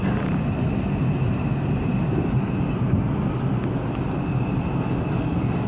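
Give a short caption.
New York City subway 4 train running through a tunnel: a steady rumble of wheels and motors, with a thin high whine held over it.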